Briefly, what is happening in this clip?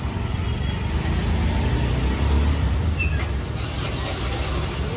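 Roadside street-market ambience.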